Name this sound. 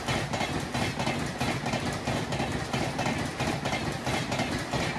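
passenger train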